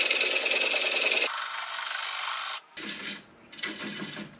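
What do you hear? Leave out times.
A tool working a spinning slash pine bowl on a wood lathe, in stretches of steady noise broken by quiet gaps.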